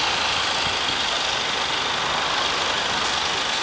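Mercedes-Benz Actros tractor unit's diesel engine running steadily at low speed as the truck pulls slowly away, after a brief cut-out at the very start.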